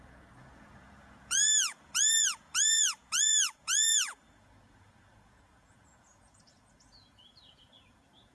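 Mouth-blown predator call whistle (Fox Call) blown in five short notes, each rising and falling in pitch, a squealing call used to lure foxes.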